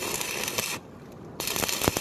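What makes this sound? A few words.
welding arc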